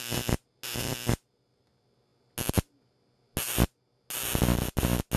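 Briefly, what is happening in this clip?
High-voltage arc from a bug zapper's transformer drawn between a wire lead and a screw terminal, giving a sharp, buzzing, crackling sound.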